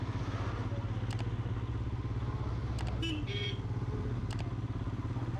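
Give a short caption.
Royal Enfield Himalayan 450's single-cylinder engine running steadily at low speed.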